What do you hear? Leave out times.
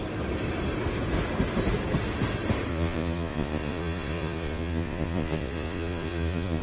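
Freight train of tank cars rolling past, a loud steady rumble of steel wheels on the rails.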